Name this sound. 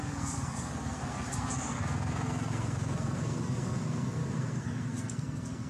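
vehicle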